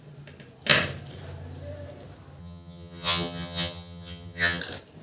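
Crisp golgappa (pani puri) shells cracking and crunching, three sharp crunches about a half, three and four and a half seconds in.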